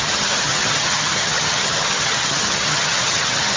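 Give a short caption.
Waterfall cascading over rock ledges into a shallow pool: a steady, unbroken rush of falling water.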